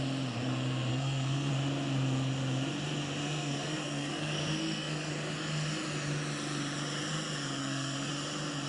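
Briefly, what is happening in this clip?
Heavy super stock pulling tractor's turbocharged diesel engine at full throttle under load, dragging the weight sled, with a high whine over a steady engine drone.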